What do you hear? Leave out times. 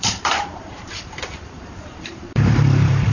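A few light clicks and knocks.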